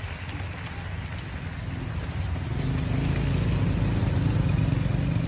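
A motor vehicle's engine running close by, its low rumble growing louder to a peak about three and a half to four and a half seconds in, then easing. Beneath it is a faint sizzle of coconut batter frying in a hot cast-iron mold pan.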